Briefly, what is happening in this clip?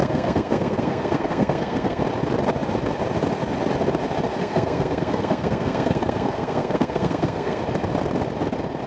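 Steam-hauled train of coaches behind BR Standard 2-6-4T tank locomotive 80079 running along, heard from an open carriage window as a steady, dense rumble.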